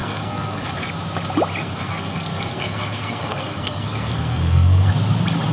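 Domestic ducks quacking at the water's edge, over a low hum that swells about four and a half seconds in.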